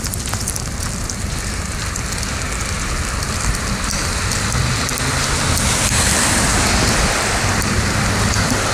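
Winter-storm wind rumbling on the microphone with icy precipitation ticking, and road traffic swelling louder through the second half.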